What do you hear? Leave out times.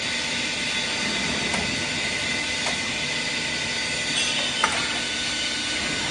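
Hydraulic pipe-bending machine running: a steady mechanical hum with a high whine from its hydraulic unit, and one sharp click late on.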